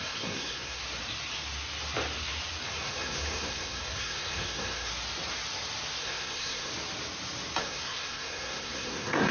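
Sauce sizzling steadily in a frying pan as it is stirred with a wooden spatula, with a couple of faint taps; a short louder burst near the end.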